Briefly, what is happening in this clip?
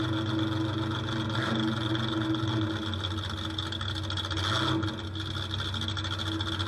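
Demolition derby truck's engine idling steadily, heard from inside the stripped cab.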